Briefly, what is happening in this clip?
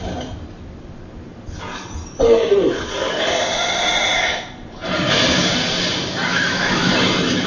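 Television soundtrack of a dragon.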